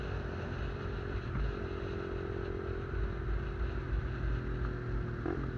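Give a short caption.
Honda Winner 150 single-cylinder motorcycle with a modified, opened-up exhaust accelerating hard through the gears.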